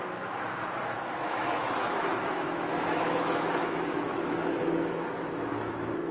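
Car fitted with a Basani X muffler and Dynomax resonators cruising at highway speed: a steady low exhaust drone mixed with road and wind noise, swelling a little in the middle.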